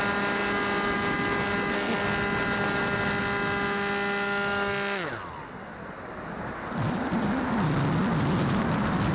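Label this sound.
RC airplane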